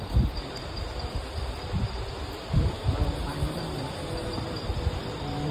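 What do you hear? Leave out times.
Steady chorus of insects, such as crickets, chirring in the forest.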